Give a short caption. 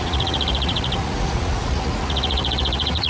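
Flycatchers calling.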